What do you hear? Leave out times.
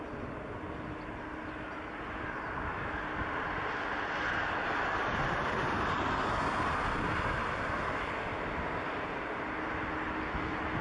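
Airbus A330-200 jet engines and runway rolling noise during the landing rollout, a steady rushing drone.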